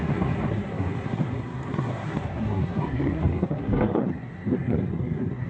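Wind buffeting the microphone and the steady rumble of a moving becak, with a few stronger gusts about two thirds of the way through.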